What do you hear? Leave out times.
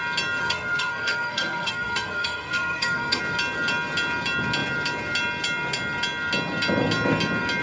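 Side-dump ballast gondola cars rolling past: steel wheels rumbling and knocking over the rails, with steady high-pitched ringing tones above the rumble.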